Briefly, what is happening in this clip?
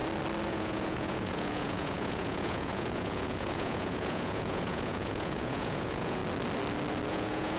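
Onboard sound of an open-wheel race car's engine at racing speed.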